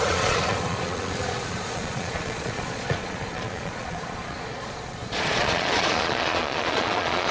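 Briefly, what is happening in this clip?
Bulleid Light Pacific steam locomotive hauling a rake of DMU coaches past at speed, wheels clattering over the rail joints. It swells to its loudest as the coaches go by and fades as the train draws away.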